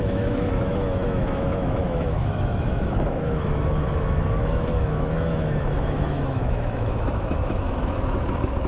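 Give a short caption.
KTM 300 two-stroke dirt bike engine being ridden, revving up and down continuously as the throttle opens and closes, with its pitch climbing sharply several times.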